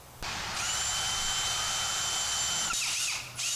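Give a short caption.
Cordless drill driving screws into 2x4 door framing, running in spells.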